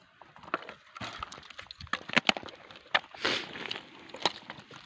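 Handling noises: irregular sharp clicks, cracks and scrapes as a dead hare is moved about on stony ground.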